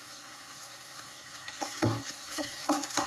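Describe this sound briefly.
Onions frying in oil in a stainless steel pan with a faint steady sizzle.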